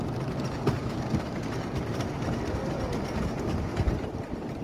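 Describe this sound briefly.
Wooden roller coaster train climbing its lift hill: a steady mechanical clatter full of small clicks.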